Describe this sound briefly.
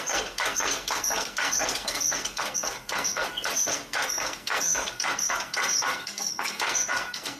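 Hydraulic engine crane being pumped by hand to raise its boom.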